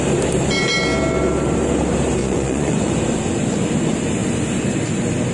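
A passenger train running close by, a loud steady rumble, with a brief high tone about half a second in.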